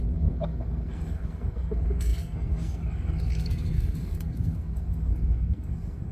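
A steady low mechanical hum and rumble, with a few faint clicks.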